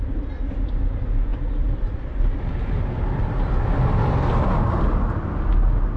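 A car passes close by, its tyre and engine noise swelling to a peak about three and a half to four and a half seconds in and then fading. Under it, a steady low rumble of wind and road noise from the moving bicycle.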